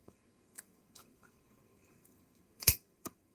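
Steel scissors trimming the protruding edge of a freshly glued leather insole in a sandal. A few faint clicks of the blades come first, then one loud, sharp snip a little over two and a half seconds in, with a lighter snip just after.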